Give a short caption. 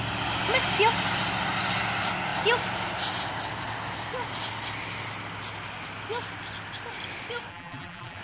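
Footsteps of a person and a large dog walking through dry fallen leaves, heard as scattered light crackles and rustles.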